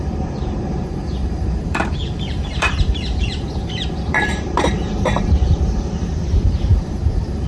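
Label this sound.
pot and utensils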